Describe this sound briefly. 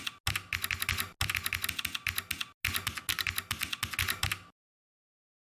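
Fast typing on a computer keyboard.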